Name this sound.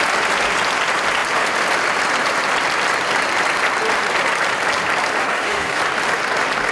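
applause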